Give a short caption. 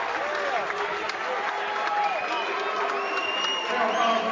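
A basketball bouncing and being dribbled on a hardwood gym floor, under a steady mix of many voices and shouts from players and spectators.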